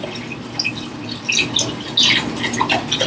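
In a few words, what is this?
pouring liquid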